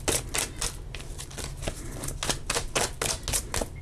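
A deck of oracle cards being shuffled and handled by hand: a fast, irregular run of sharp clicks and snaps from the cards.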